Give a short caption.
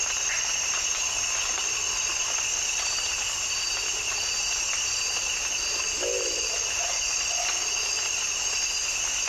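A wild-habitat soundscape recording of a steady insect chorus, several insects trilling at different pitches.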